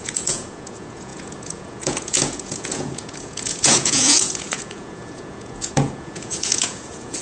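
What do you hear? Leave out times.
Clear plastic packaging and a hard-shell plastic laptop case being handled, crinkling and rustling in irregular bursts.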